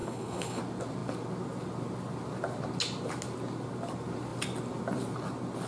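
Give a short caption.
Chewing crisp cucumber slices: a handful of sharp crunches at irregular intervals.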